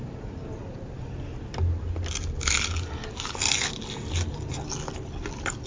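Biting and chewing crispy deep-fried pork belly (bagnet), with crunching in bursts starting about one and a half seconds in.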